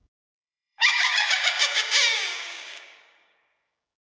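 A sudden burst of high-pitched laughter, a quick run of about eight laugh pulses starting about a second in, sliding down in pitch as it fades away over the next two seconds.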